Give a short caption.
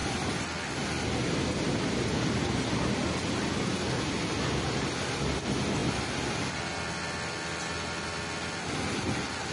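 Steady, loud din of industrial sewing machines running in a garment factory.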